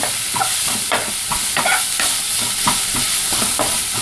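Chopped onion and green chilli sautéing in hot coconut oil in a nonstick pan: a steady sizzle with a wooden spatula scraping and stirring about twice a second.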